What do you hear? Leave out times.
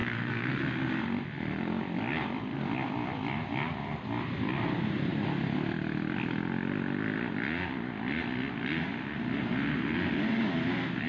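Several motocross dirt bikes racing, their engines revving up and down over and over in overlapping rising and falling whines.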